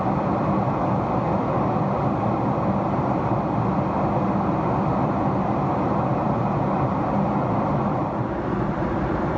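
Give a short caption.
Steady in-flight cabin noise of a Boeing 777-300ER: the rush of its GE90-115B turbofans and airflow.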